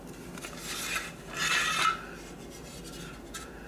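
Hard case of a precision screwdriver bit set being slid open: the sleeve scrapes and rubs along the bit tray, ending in a sharp knock about two seconds in.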